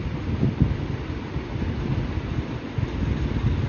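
Low, steady rumbling noise with two soft thumps a little under a second in.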